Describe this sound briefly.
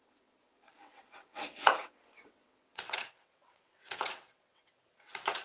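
Food preparation on a wooden cutting board.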